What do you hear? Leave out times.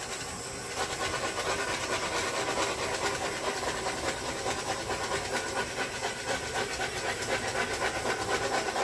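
Handheld torch: a few sharp clicks.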